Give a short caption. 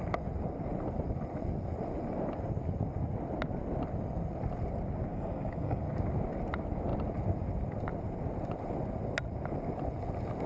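Mountain bike ridden fast along a dirt forest trail: a steady rush of wind on the microphone and tyre noise, with scattered sharp clicks and rattles from the bike over bumps.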